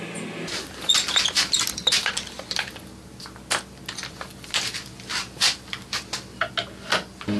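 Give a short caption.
Scattered light clicks and taps of small objects being handled.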